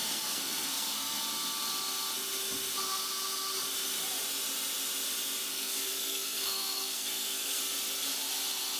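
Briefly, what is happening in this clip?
Strippit LVD CNC hydraulic press brake running: a steady high hiss-like machine hum.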